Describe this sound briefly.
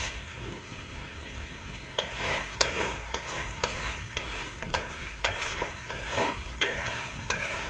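Quail eggs sizzling in satay sauce in a steel wok while wooden chopsticks stir them, with many sharp clicks and scrapes of the chopsticks on the wok.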